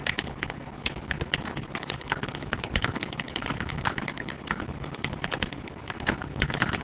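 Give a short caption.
Continuous fast typing on a GMMK Pro aluminium-cased mechanical keyboard fitted with Everglide Aqua King linear switches: a dense, unbroken stream of keystroke clacks.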